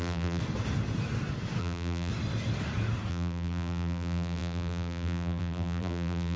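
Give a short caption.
Double-stack intermodal well cars rolling slowly past: a steady rumble of steel wheels on rail.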